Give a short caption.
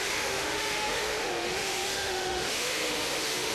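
Engine of a 950 kg modified-class pulling tractor running at full throttle under load while dragging the weight-transfer sled.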